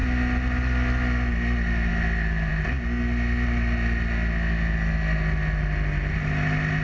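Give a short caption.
A Ducati 999's L-twin engine heard from on board at track speed, its pitch climbing under throttle and dropping as the rider backs off for corners, with a few sudden drops. Wind noise rushes underneath.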